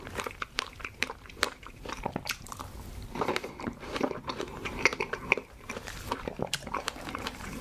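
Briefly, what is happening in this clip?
Chewing and biting of fresh strawberries with whipped cream: a steady run of short mouth clicks and smacks.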